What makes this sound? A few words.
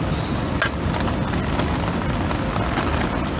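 knife chopping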